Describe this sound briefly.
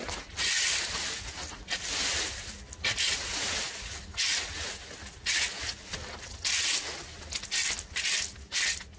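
Dry dead yucca leaves being scraped up and gathered off grass and gravel.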